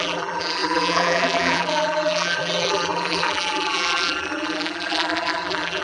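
The two-stroke glow engine (O.S. MAX-55HZ) of a JR Vibe 50 NEX RC helicopter running at high revs during 3D aerobatics. Its pitch wavers up and down as the load changes, dipping about two and a half to three and a half seconds in.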